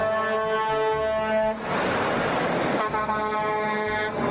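Semi-truck air horn sounding two long, steady blasts, the second starting about three seconds in, over the noise of trucks driving past.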